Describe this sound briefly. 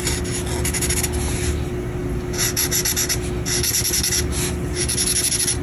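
Lime-green Sharpie felt-tip marker scratching across paper in quick colouring strokes, broken by brief pauses. A steady low hum runs underneath.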